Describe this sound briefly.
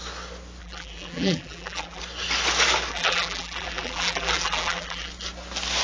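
Chewing a bite of crunchy chicken egg roll, with small crunching clicks.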